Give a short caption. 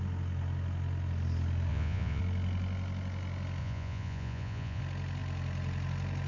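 Doosan DX55W wheeled excavator's diesel engine running steadily with a deep, even hum while the machine swings its boom and works a pile of soil.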